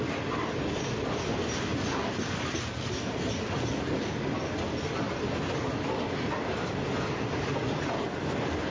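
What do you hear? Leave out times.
Freight train's hopper wagons rolling past close by, their wheels rumbling and clicking on the rails in a steady clickety-clack.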